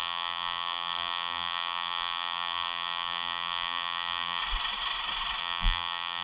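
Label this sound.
bicycle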